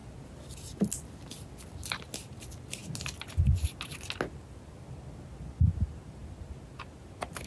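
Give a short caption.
Hands handling small plastic pens and caps.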